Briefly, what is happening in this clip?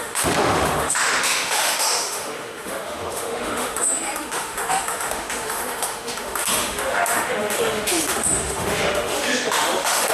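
Table tennis rallies: a ball clicking off bats and bouncing on the table again and again, each hit with a short high ping, in a reverberant hall.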